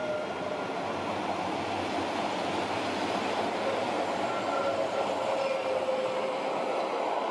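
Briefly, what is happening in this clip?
Vintage Rhaetian Railway train, a historic electric locomotive and its coaches, rolling past with a steady rumble of wheels on rails and a few drawn-out high squealing tones.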